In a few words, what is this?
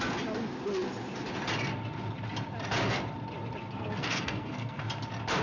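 bagging machine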